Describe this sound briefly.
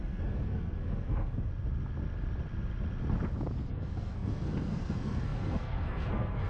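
Diesel Toyota Land Cruiser HDJ100 engine droning steadily as the 4x4 drives along a rough dirt track. Wind buffets the outside microphone, and faint knocks come from the uneven ground.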